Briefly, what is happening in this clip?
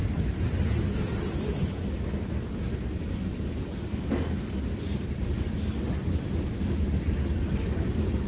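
Two freight trains rolling past at once, a train of tank cars close by and a train of boxcars and hoppers beyond it: a steady rumble of steel wheels on rail, with wheels clicking over rail joints every so often.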